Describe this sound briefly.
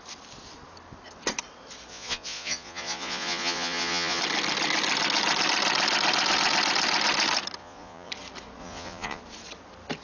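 Singer hand-crank vibrating-shuttle sewing machine being cranked.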